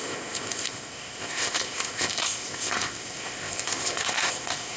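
Dry, fire-scorched bamboo stems and twigs crackling and snapping as a gloved hand pushes into a bamboo clump. The snaps are scattered, with a sharp one about halfway and a cluster near the end.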